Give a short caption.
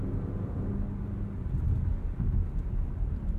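Inside the cabin of a 2020 Mazda CX-30 on the move.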